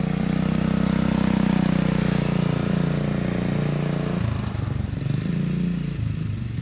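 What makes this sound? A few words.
cyclekart engine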